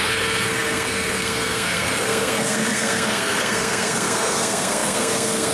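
Early-2000s Hoover Self Propelled WindTunnel Ultra upright vacuum running steadily: a constant motor whine over the rush of airflow.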